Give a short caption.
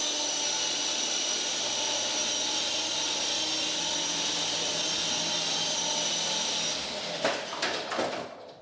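Toy RC helicopter's small electric motors and rotor blades whining steadily with a high, even pitch as it hovers.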